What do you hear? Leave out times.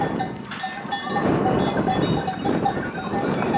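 Bells on a moving sheep flock clinking over and over, over a shuffling of hooves on stony ground.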